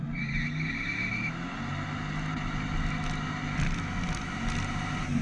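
Motor vehicle engine running while driving, its pitch rising and falling with speed, with a high whine for about a second near the start.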